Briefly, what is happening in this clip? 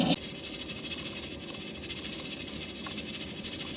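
Electric pressure rice cooker letting off steam through its vent.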